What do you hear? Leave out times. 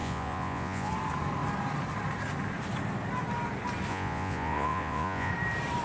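A faint, high voice singing a slow, wavering tune: long held notes that dip and rise again, broken by pauses, over a low steady background hum.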